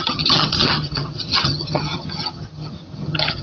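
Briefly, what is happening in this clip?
Hand-held whiteboard duster wiping marker off a whiteboard: irregular rubbing and scuffing strokes, with a few sharper knocks.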